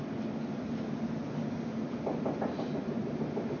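Steady low hum of room ventilation, with a few faint strokes of a marker on a whiteboard a little past the middle.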